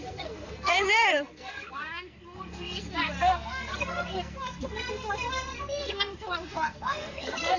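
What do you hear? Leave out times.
Young children's voices chattering and calling out.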